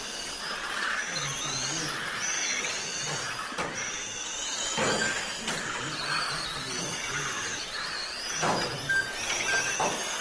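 Several Schumacher Atom 3 GT12 and similar 1/12-scale electric pan cars racing on carpet. Their motors give a high whine that rises and falls in pitch as they accelerate and brake, overlapping, with a few sharp knocks along the way.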